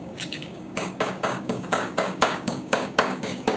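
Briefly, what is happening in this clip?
Steel cleaver scraping scales off a large fish against a wooden chopping board.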